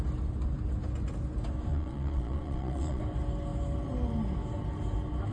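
Changi Airport Skytrain, a rubber-tyred automated people mover, running along its guideway: a steady low rumble with a constant hum.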